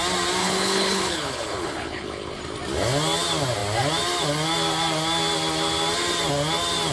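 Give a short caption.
Chainsaw running at high revs while cutting into the base of a tree trunk, its engine note wavering up and down as it works in the cut.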